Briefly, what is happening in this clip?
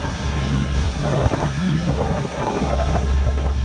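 A fast passenger ferry under way: the steady drone of its engines, swelling and easing, under the rush of water along the hull and gusts of wind buffeting the microphone on the open deck.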